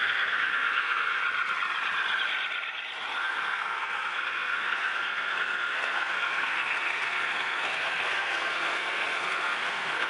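Model railway diesel locomotive and coaches running along the track past close by, a steady running rumble of wheels and motor. About three seconds in, as it passes, there is a brief dip in loudness and a sweep in tone.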